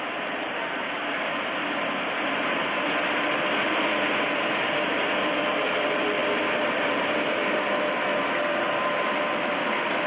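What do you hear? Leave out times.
British Rail Class 87 electric locomotive and its InterCity coaches passing slowly.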